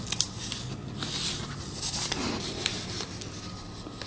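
Soft, faint rustling with scattered light clicks as a dog noses and sniffs at a plastic-wrapped chew stick and the packaging in an open box.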